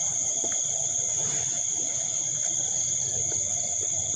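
Steady chorus of night insects: a continuous high-pitched trill at two pitches, unchanging throughout, with a few faint rustles of grass underneath.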